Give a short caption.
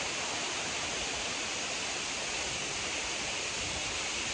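Curtain waterfall, with many thin streams pouring down a cliff face, making a steady rushing hiss of falling water.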